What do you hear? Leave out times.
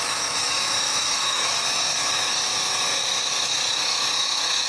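Wood being turned on a lathe: a gouge cutting shavings from a spinning spindle blank, a steady loud hiss.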